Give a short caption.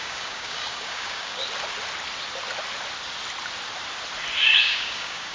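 Soft, steady lapping and trickling of small waves at a lakeshore.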